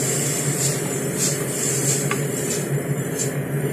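Sliced mushrooms frying in a pan on a gas stove as the pan is shaken: a steady sizzle, with a single light tap about two seconds in, over a steady low hum.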